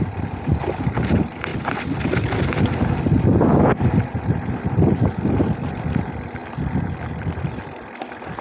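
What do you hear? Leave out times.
Mountain bike riding over a dry dirt trail: tyres rumbling on dirt and loose stones, with frequent clicks and rattles from the bike over the bumps.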